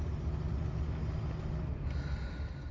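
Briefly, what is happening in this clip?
Motorhome engine and road rumble heard from inside the cab while driving, steady and low.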